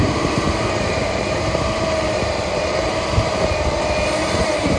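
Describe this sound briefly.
Tigercat 875 log loader's diesel engine and hydraulics running as the boom swings and reaches out, with a wavering whine over the engine.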